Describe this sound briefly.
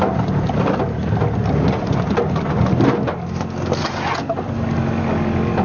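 Golf cart driving over bumpy grass, its body rattling and knocking over the rough ground.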